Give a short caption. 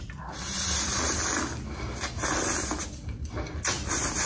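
Close-miked chewing of spicy papaya salad with glass noodles: wet clicks, smacks and light crunches throughout.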